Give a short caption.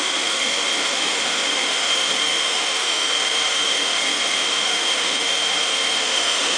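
Hitachi 18-volt cordless drill running steadily with a quarter-inch drill saw bit cutting sideways through plexiglass.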